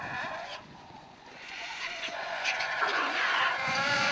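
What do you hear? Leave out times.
A flock of vultures squabbling over a carcass, giving harsh squealing calls.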